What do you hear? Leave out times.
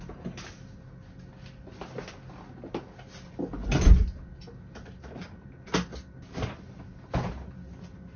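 Household handling sounds in a small entryway.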